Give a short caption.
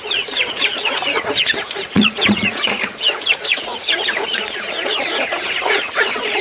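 A large flock of free-range chickens clucking and calling without pause, many short calls overlapping, with a few brief knocks among them.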